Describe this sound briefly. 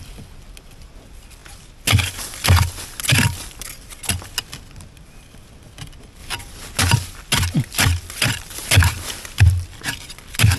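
A hand digging tool chopping down into hard, root-bound soil.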